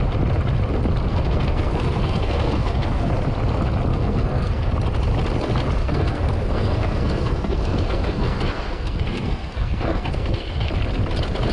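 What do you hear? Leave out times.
Wind rumbling on the microphone of a mountain bike descending a rough trail, with the bike knocking and rattling over roots and bumps.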